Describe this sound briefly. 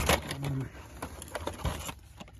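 Plastic blister-packed die-cast cars on card backs rustling, crackling and clattering against each other and the cardboard case as a handful is pulled out.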